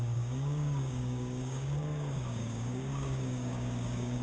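Racing jet ski engine at speed, heard from on board: its note drops and climbs again a few times, then holds steady for the last second or so, over the rushing of spray.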